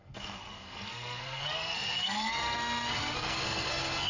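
Cordless drill driving a 3-inch hole saw into the underside of a diesel fuel tank. The motor whine speeds up and rises in pitch in steps, then jumps louder near the end.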